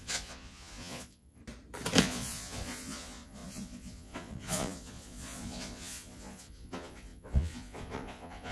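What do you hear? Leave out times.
Cardboard box being unpacked: a knife slitting packing tape, tape tearing, and cardboard flaps and packing material rustling and knocking in irregular scraping bursts.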